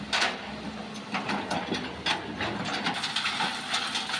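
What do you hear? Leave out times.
Hitachi hydraulic excavator's diesel engine working under load.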